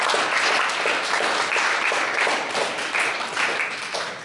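Audience applauding with many hands clapping, fading toward the end.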